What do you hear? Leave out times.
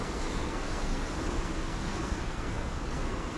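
Water rushing over a dam spillway: a steady, even noise with a deep rumble underneath.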